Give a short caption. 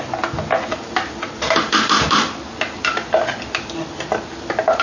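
Wooden spoon scraping and tapping against a small bowl and the rim of a large aluminium pot as ground green masala paste is knocked off into the meat.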